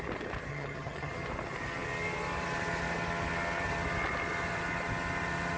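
Outboard motor of a Smuggler 6.3 boat running steadily at speed, with the rush of water and wind over the boat.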